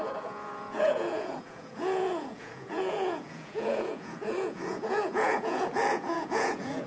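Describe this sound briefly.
Kathakali percussion accompaniment.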